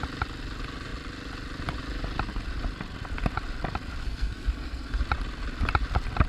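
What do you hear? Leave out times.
Dirt bike engine running as it rides over a rocky trail.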